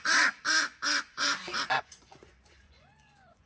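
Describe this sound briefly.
Domestic geese honking: two loud single honks.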